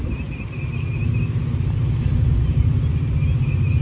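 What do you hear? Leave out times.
Low diesel locomotive rumble growing steadily louder as the train approaches the crossing. Faint high chirps come in short groups over it.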